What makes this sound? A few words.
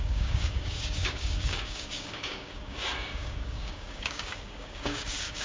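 paper towel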